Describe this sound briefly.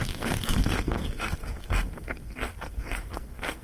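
Close-miked chewing of a lettuce salad: crisp iceberg-style lettuce crunching in the mouth in dense, fast crackles, mouthful after mouthful, with louder crunches now and then.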